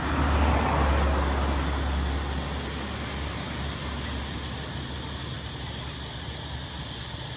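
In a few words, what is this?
motor vehicle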